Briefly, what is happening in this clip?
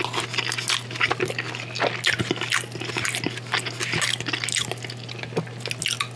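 Close-miked chewing of a mouthful of broccoli, with wet mouth sounds and scattered sharp clicks over a steady low hum.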